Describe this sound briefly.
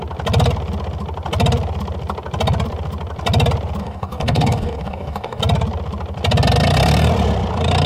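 Tractor's Perkins diesel engine running.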